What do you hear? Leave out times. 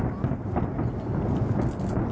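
Aerial fireworks display in a dense barrage: shell bursts heard as a continuous rolling rumble, with many sharp bangs and crackles in quick succession.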